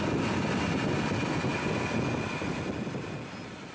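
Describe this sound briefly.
Supercharged 426 cubic-inch Hemi V8 (Arrington short block, stock 6.4L heads, stock exhaust) in a 2013 Dodge Challenger SRT8 running on a dyno, with its Procharger D1 centrifugal supercharger whining.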